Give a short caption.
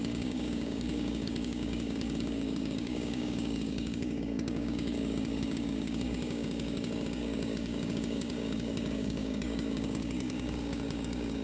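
Neo-Tec NS892 two-stroke chainsaw with a 36-inch bar, held at full throttle in one long unbroken cut through a large log, a steady engine drone that wavers only slightly in pitch under load.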